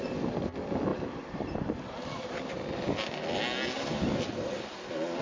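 Several motoball motorcycles' engines running together, revving up and down as the riders chase the ball, with overlapping engine notes rising and falling.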